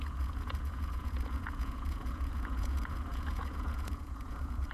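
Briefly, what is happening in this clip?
Mountain bike riding over a dirt trail, heard from a camera on the bike.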